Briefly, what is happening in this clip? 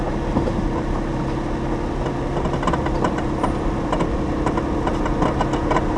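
2015 Jeep Grand Cherokee running at a slow crawl up a rough dirt trail, heard from inside the cabin as a steady engine and drivetrain hum.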